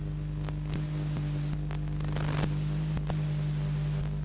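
VHS tape playback over a blank stretch of tape: a steady low hum with hiss and scattered faint clicks and crackles.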